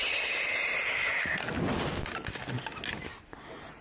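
A breathy hiss for about a second and a half, then a run of scattered clicks and knocks from a plastic toy figure being handled close to the microphone.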